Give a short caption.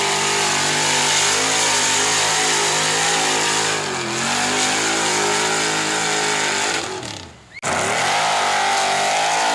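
Mud-bogging truck engines run at high revs while the trucks churn through a mud pit, with the pitch wavering as the throttle works.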